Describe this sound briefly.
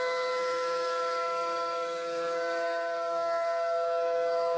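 ACA Allertor 125 rotating civil defence siren sounding the steady Alert tone.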